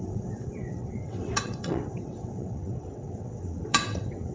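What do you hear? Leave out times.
A metal spoon clinking against a glass dish while tomato sauce is scooped out and spooned onto pizza dough.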